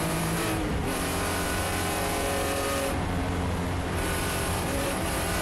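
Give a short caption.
BMW E9x race car's engine heard from inside the cockpit under hard acceleration. Its pitch climbs through the gears, with a brief drop at each upshift, several times over.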